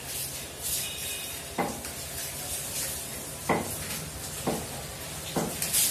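Meat cleaver chopping chicken on a thick wooden log chopping block: five sharp chops, roughly a second apart from about one and a half seconds in, over a steady low hum.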